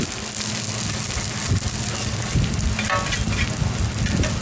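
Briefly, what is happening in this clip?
Seafood green onion pancake frying in oil on a griddle, sizzling steadily.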